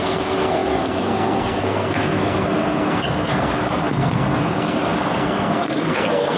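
A steady mechanical hum with a few faint tones, and water splashing around a swimming Doberman.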